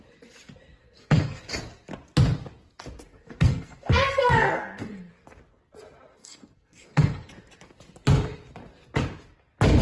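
Basketball bounced on a concrete floor, single loud bounces at uneven intervals, about six in all, with a short burst of voice about four seconds in.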